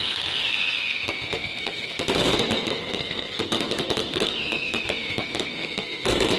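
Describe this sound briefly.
Mascletà fireworks with aerial shells: a continuous rapid crackle of firecrackers and bursting shells.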